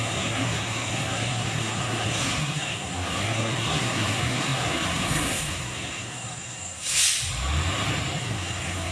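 Motor grader's diesel engine running steadily as it works a dirt road, with a short, louder burst of noise about seven seconds in.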